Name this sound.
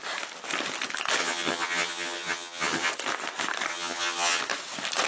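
padded envelope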